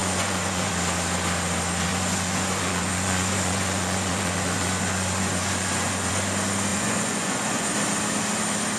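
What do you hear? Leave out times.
Peterson 5710C horizontal grinder running under load as it grinds logging slash: a steady, loud diesel drone mixed with grinding noise, the engine pitch shifting slightly a few times.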